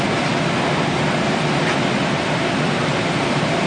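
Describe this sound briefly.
Steady running rumble and hum of an E2 series Shinkansen train, heard inside the car.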